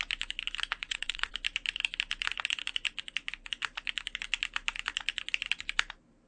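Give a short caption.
Fast, continuous typing on an F1-8X custom mechanical keyboard with Krytox 205g0-lubed Gateron Cap V2 Gold Yellow linear switches, GMK keycaps, an aluminium plate and Poron case foam: a dense run of keystrokes.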